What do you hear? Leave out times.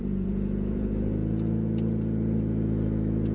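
Mitsubishi Lancer Evolution's turbocharged four-cylinder engine being started on a cold day.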